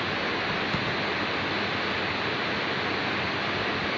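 Steady, even background hiss with no other distinct sound.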